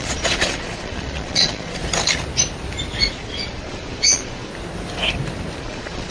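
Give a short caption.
Small birds chirping in short scattered calls, with sharp clicks here and there.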